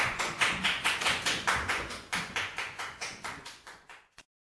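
Applause from a small audience, each clap distinct, thinning out and cutting off near the end.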